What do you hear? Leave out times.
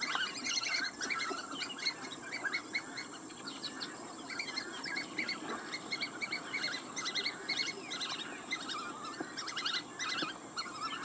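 Birds chirping over a steady high-pitched whine.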